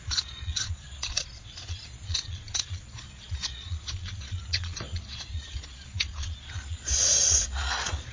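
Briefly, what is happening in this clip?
A person biting into and chewing crisp slices of unripe green mango close to the microphone: wet crunching and many small mouth clicks.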